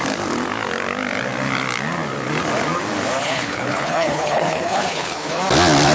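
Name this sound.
dirt bike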